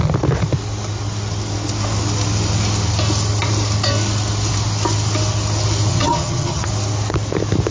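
Chopped onions sizzling in oil in a pot, stirred with a wooden spatula that scrapes and knocks against the pot now and then, the sharpest knocks about half a second and six seconds in. A steady low hum runs underneath.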